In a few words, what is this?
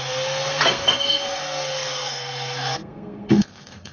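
angle grinder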